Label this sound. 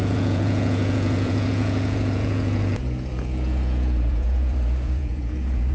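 car engine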